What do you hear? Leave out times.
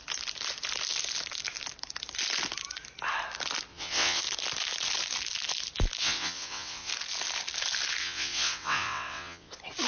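Plastic ice-pop wrapper crinkling and tearing as it is peeled open right against a phone microphone, with crunching bites into a frozen ice pop. Irregular crackles run throughout.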